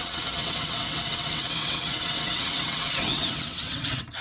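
DeWalt brushless cordless drill boring a hole through 1/8-inch stainless steel plate at part speed, running steadily with a high whine. It winds down near the end, with a sharp click about four seconds in.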